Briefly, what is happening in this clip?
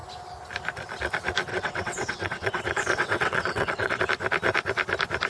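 A stone flake sawing back and forth across a deer antler: a fast, rasping scrape. It comes in three spells.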